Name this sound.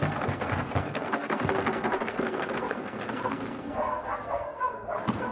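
rattle bottle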